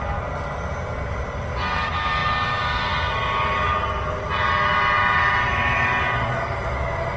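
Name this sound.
model train horn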